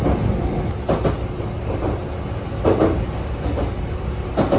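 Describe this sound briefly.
Kintetsu 6400-series electric train heard from inside the car as it pulls away and runs: a steady low rumble of motors and running gear.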